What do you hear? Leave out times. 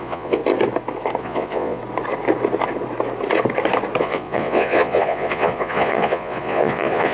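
Packaging being handled and opened by hand: irregular rustling and crinkling with scattered sharp clicks and taps.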